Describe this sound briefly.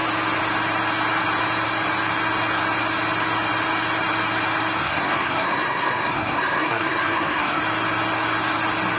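Heat gun running steadily, its fan blowing with an even rushing noise and a low hum, while it shrinks clear heat-shrink tubing over a battery pack.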